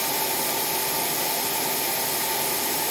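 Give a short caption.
Hoover Caddy Vac U5117 canister vacuum, a 12-amp motor with a 20-blade fan, running steadily at full power with air flowing freely out of the hose end.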